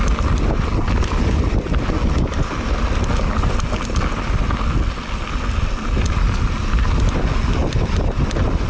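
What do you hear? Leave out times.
Wind buffeting the microphone of a handlebar-mounted action camera on a mountain bike riding downhill on a dirt trail, with tyre noise and many small knocks and rattles from the bike over bumps.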